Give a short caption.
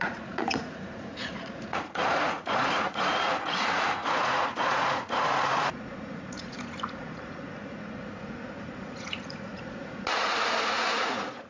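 Home-kitchen cooking sounds. A stretch of water-like noise is broken by sharp clicks and knocks of utensils.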